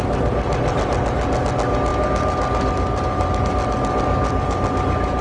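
DSB MY diesel-electric locomotive's GM-EMD 567 V16 two-stroke diesel running steadily under way, heard from inside the cab over the rumble of the moving train. A steady whine runs through it, and a second, higher tone joins about two seconds in.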